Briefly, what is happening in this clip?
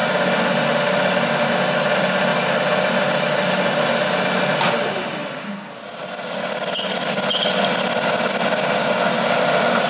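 Milling machine spindle running with a drill bit cutting a hole into an aluminium block.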